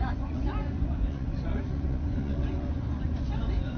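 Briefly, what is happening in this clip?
A canal boat's engine running steadily under way, a low rumble with a constant hum, heard from inside the boat's cabin.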